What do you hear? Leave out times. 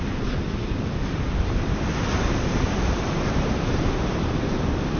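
Sea surf breaking on a sand beach, a steady rush of surging water with wind buffeting the microphone.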